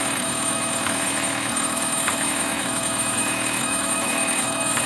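Homebuilt 3D printer running a print: its stepper motors whine steadily, with several steady tones, over the hum of the cooling fans. The motors are driven at 12.5 volts and still sound a little gnarly.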